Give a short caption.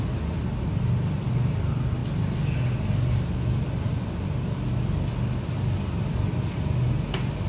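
Steady low mechanical hum with a slight pulsing to it, typical of ventilation machinery.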